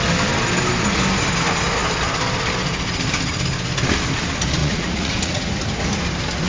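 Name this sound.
car engine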